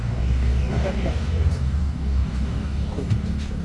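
A steady low rumble, as of a running motor or engine, with faint voices in the background.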